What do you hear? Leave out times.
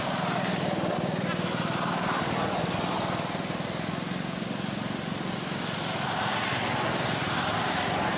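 Motor traffic passing.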